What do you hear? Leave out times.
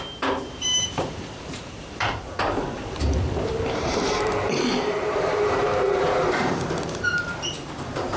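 Sliding stainless-steel doors of a 1976 Otis Series 5 hydraulic elevator opening and closing, with a steady hum and rustle of door equipment and several sharp clicks and knocks.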